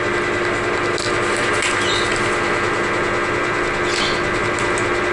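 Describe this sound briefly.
Small scattered clicks and taps as a Takara VIT 234 tripod's quick-release plate is fitted and screwed by hand onto the base of a DSLR camera, over a steady faint hum.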